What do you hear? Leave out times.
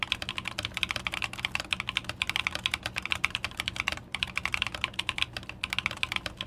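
Mechanical keyboard with Emogogo linear switches and KAT Space Cadet keycaps in a one-piece bent steel case, being typed on continuously. The keystrokes have a fairly metallic sound.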